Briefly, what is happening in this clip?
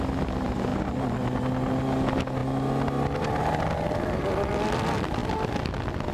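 Supercharged inline-four engine of a Kawasaki Ninja H2R, heard from on board, pulling hard up through the gears with the revs climbing in steps.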